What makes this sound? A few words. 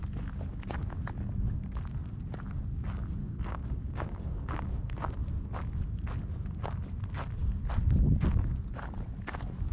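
footsteps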